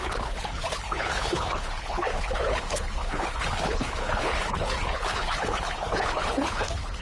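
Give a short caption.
Shallow stream water swishing and trickling, with small irregular splashes as a child wades and sweeps a pond-dipping net through it.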